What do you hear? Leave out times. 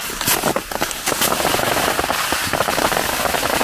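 Skis sliding and scraping over packed snow, a dense run of small clicks and scrapes.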